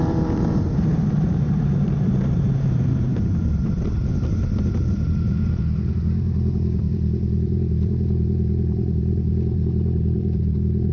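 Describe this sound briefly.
A single vehicle engine idles, gives a quick rev.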